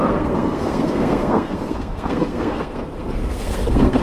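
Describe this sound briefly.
Mountain bike being ridden on dry grassy singletrack: wind buffeting the action-camera microphone over the rolling rumble of knobby tyres on dirt, with irregular knocks and rattles from the bike over bumps.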